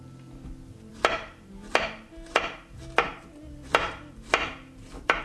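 Chef's knife slicing a banana on a wooden cutting board: about seven sharp knocks of the blade hitting the board, roughly every two thirds of a second, starting about a second in.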